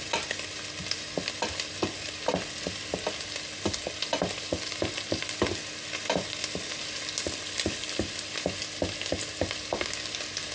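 Diced onion frying in oil in a stainless steel pan, sizzling steadily, with frequent irregular sharp taps and scrapes from a wooden spoon stirring against the pan.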